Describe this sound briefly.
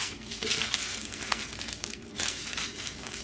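Small plastic bags of diamond-painting drills crinkling and rustling as they are handled and packed, in irregular crackles.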